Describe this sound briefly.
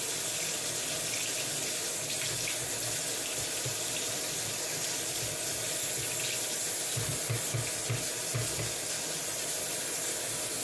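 Water running from a sink tap while a straw water bottle is washed and rinsed.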